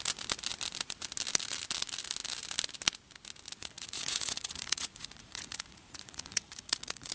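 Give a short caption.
Wood campfire crackling, a dense run of sharp snaps and pops.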